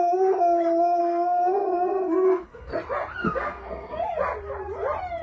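Wolfdogs howling: one close wolfdog holds a long, steady howl that stops about two seconds in, then quieter wavering howls that rise and fall in pitch follow.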